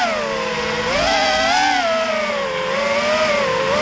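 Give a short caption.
FPV racing quadcopter motors whining, the pitch rising and falling over and over as the throttle is punched and eased through the flight.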